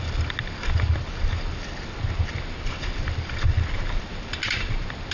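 A Giant Faith 2 downhill mountain bike rolling down a rough, rocky trail, heard through a helmet-mounted camera: a low rumble of bumps and wind buffeting with scattered clicks and rattles from the bike, the sharpest about half a second in and again near four and a half seconds in.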